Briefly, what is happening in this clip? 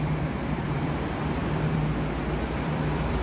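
V/Line VLocity diesel multiple unit pulling into the platform, its diesel engines humming steadily and growing louder as it draws alongside.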